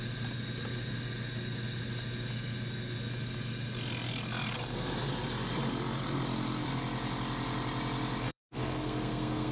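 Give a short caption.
Electric woodworking machine running steadily with a constant motor hum, with changing hissy cutting noise as the tool works the wood.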